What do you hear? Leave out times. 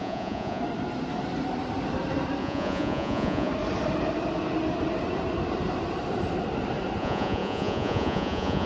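Keihan electric commuter train pulling out of an underground station: the traction motors give a whine that rises steadily in pitch as it accelerates, over the rumble of wheels on the rails.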